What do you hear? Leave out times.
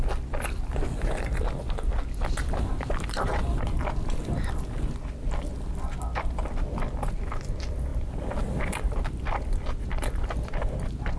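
Close-up eating sounds of a person biting into and chewing breaded fried chicken, with many short crunches and clicks.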